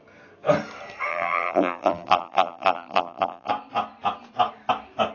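A man laughing hard in a long, rhythmic cackle, starting about half a second in and settling into about four to five bursts a second.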